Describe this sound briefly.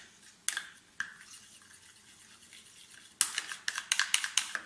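Metal teaspoon stirring a slime mixture in a small plastic tub: irregular clicks and scrapes of the spoon against the plastic, with two busier runs of quick strokes.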